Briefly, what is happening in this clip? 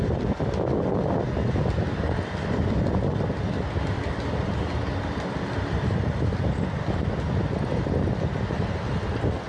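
Bucket wheel excavator digging into the mine face: a heavy, steady mechanical rumble with continual clattering and knocking as the bucket wheel cuts and the earth falls.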